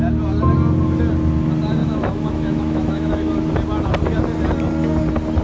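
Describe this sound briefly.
Outboard motor of a small fibreglass fishing boat running at a steady pitch while under way, an even drone throughout.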